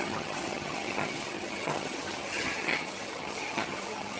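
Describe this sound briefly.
Stand-type hand air pump worked up and down in repeated strokes, air rushing through its hose to inflate a vinyl paddling pool, with a few sharp clicks from the pump.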